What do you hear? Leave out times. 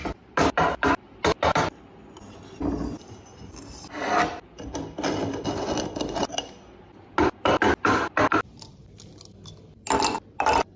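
Kitchen food-preparation sounds in short separate bits.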